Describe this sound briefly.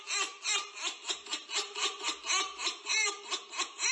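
A person laughing.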